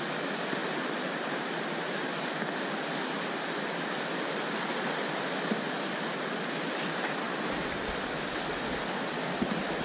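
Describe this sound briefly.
Whitewater of a river rapid rushing over rocks close around a kayak: a steady, loud hiss of water.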